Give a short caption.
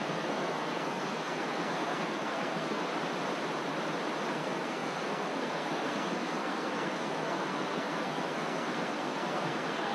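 Shallow river rapids rushing over rocks: a steady, unbroken rush of water.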